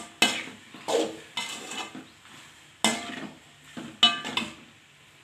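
A metal spoon stirring cooked macaroni in a metal pot, scraping through the pasta and knocking against the pot's side in a handful of ringing clanks, the loudest a little after two and a half and three and a half seconds in.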